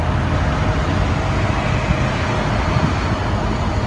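Steady low background rumble with a faint steady hum and no distinct events.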